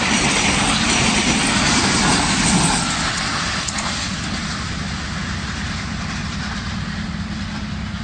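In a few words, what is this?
train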